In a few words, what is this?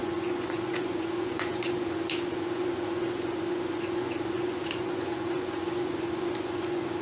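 plastic cup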